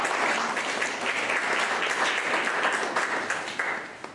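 Audience applauding: a dense patter of many hands clapping that thins and fades out near the end.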